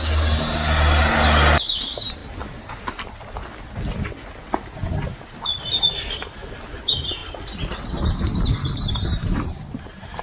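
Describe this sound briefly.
Outdoor road traffic.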